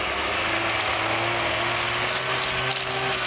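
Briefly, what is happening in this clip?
Snowmobile engine running steadily under load, its pitch wavering a little.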